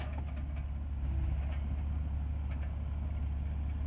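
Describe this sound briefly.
Cat 303.5 mini excavator's diesel engine running steadily, with repeated scraping, cracking and knocking as its bucket tears up old asphalt paving and drops the broken chunks.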